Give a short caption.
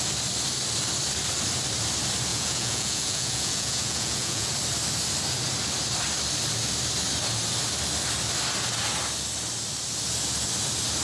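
Phoenix gelcoat spray gun hissing steadily as it sprays gelcoat onto a fiberglass mold, with a low hum underneath.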